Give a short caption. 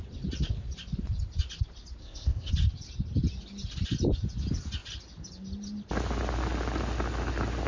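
Small birds chirping over light rustling and low knocks.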